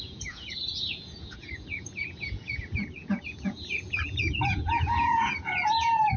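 Indian runner ducklings peeping, a rapid run of short, high, falling peeps. From about four and a half seconds in, a longer, lower bird call rises and then falls in pitch for about a second and a half.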